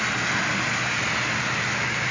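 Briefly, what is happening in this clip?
Stone crushing plant machinery running: a steady, dense mechanical noise of crushers and conveyors, with a low steady hum underneath.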